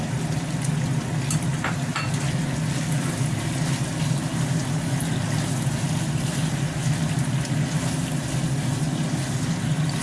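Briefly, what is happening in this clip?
Thick soy and oyster sauce bubbling and sizzling in a frying pan of chicken and button mushrooms.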